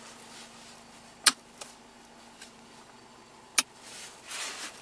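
Sharp clicks from the heated-seat rocker switches on a Mitsubishi Colt's centre console: two plain ones about two seconds apart and a faint one just after the first. Under them is the steady hum of the car's engine idling, heard from inside the cabin.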